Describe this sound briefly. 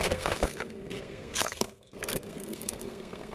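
A car tyre rolling over and crushing brittle objects, a plastic toy and a ceramic plate of candies.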